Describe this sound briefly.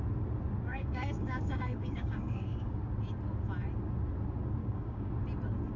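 Steady low rumble of engine and tyre road noise heard inside a car cabin at freeway speed.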